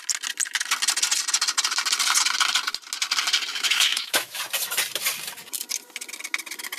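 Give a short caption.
Hand tin snips shearing galvanized steel sheet along a marked line: a fast, continuous run of crisp clicks and metal-cutting noise, with the sheet rattling on the workbench.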